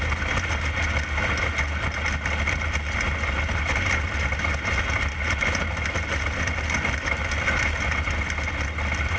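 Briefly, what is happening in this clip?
A 360 sprint car's methanol-burning 360-cubic-inch V8 running steadily as it laps a dirt oval, heard from a camera mounted in its cockpit, with a heavy low rumble and no big changes in pitch.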